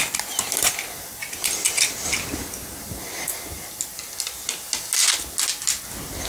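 Handling noise on a small resin 3D printer: scattered sharp clicks and light rustles as hands handle a thin sheet and work at the build-plate mount. There is a group of clicks near the start and another toward the end.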